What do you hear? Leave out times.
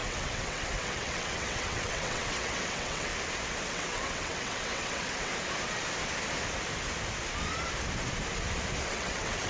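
Heavy tropical-depression rain pouring down, a dense even hiss, with low gusts of wind rumbling now and then.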